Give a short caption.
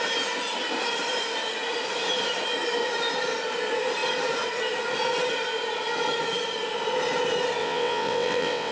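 Coal train's freight cars rolling past a grade crossing, their wheels clattering steadily over the rails. Over the clatter runs a steady high metallic ringing.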